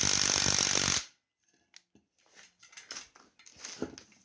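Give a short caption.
A handheld power tool runs in three short bursts.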